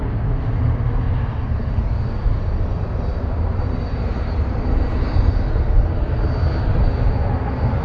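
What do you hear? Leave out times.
Lockheed Martin F-35 Lightning II's single Pratt & Whitney F135 engine in full afterburner on take-off and steep climb.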